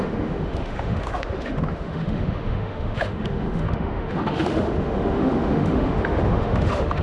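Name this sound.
waves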